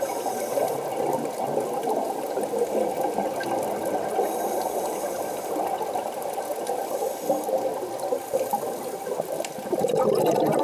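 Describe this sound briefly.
Scuba diver breathing through a regulator, heard underwater.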